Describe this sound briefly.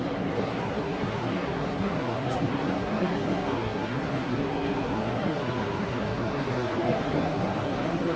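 Steady rumble and hiss of a distant JR Central 373 series electric train approaching along the track, still far off.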